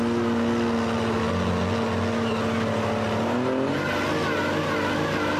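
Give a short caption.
Dodge mega truck's Cummins diesel engine held at high revs under heavy load.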